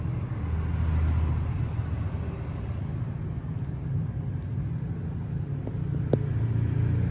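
Steady low rumble of road traffic, with one sharp click about six and a half seconds in.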